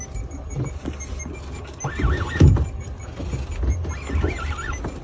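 Spinning reel being cranked against a fish pulling on a bent rod, over a steady low rumble, with one sharp knock about two and a half seconds in.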